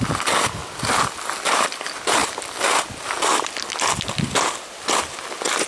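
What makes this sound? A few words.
footsteps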